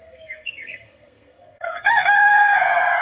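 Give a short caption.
Birds chirping and calling.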